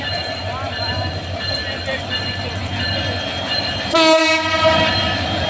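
Bangladesh Railway diesel locomotive approaching with its engine running, the rumble growing slowly louder. About four seconds in its horn sounds: a short loud blast, then held more quietly.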